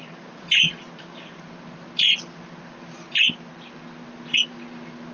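A bird chirping: four short, high chirps spaced roughly a second apart.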